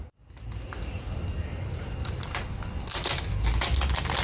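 Plastic packet of fishing hooks being handled, crinkling, with a run of crackles and clicks in the second half.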